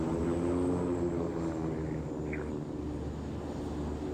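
Boeing 777 freighter's twin jet engines running on final approach to landing: a steady, loud jet drone with layered humming tones that swell slightly in the first second or so.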